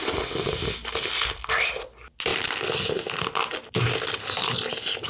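Close-up crunching and crackling of bites into candy-coated strawberries (strawberry tanghulu), the hard sugar shell cracking and the fruit being chewed. The eating sounds come in three stretches with sudden breaks between them.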